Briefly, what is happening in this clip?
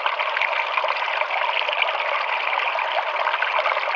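Small rocky stream splashing and trickling over stones in a little cascade, a steady rush of water.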